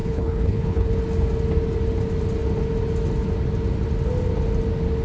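Airbus A350-1000 airliner cabin noise: a steady low rumble with a constant mid-pitched hum over it.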